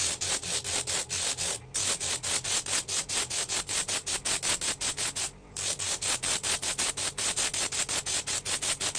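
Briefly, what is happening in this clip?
Coconut shell pressed against a motor-driven sanding disc: a loud rasping grind that pulses rapidly, over the steady hum of the motor.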